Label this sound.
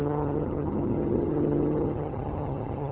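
engine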